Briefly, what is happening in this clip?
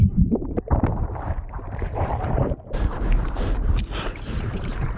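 Breaking wave and rushing, churning water heard through a GoPro in its waterproof housing as it rides through the wave, with wind buffeting the microphone.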